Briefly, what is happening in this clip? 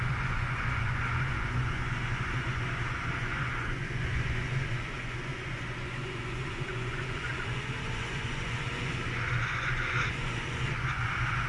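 Wind rushing over the camera microphone of a paraglider in flight.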